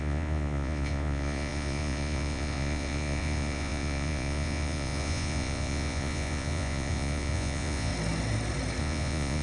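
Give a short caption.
Wood lathe running steadily with its motor humming under a hiss from the spinning pecan bowl blank.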